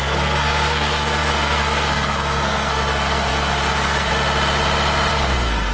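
Car engine idling steadily at a low pitch, fading out near the end.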